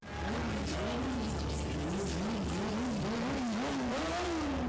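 Sportbike engine revved hard and repeatedly during stunt riding, its pitch rising and falling about twice a second as the throttle is blipped.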